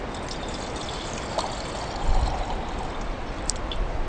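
Water being poured out of a bottle in a steady stream, with wind buffeting the microphone.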